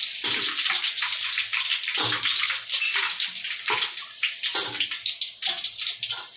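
Hot oil sizzling and crackling around breaded chicken wings in an iron karahi, the wings at the half-fried stage of a first frying. A few louder pops come every second or two.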